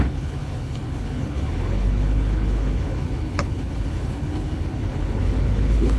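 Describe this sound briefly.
A car door shuts with a single loud thump.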